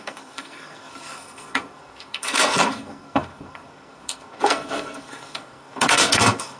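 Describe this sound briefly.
A cat scrabbling and climbing at a curtain and a computer case: short bursts of rustling and scraping with a few knocks, three of them louder.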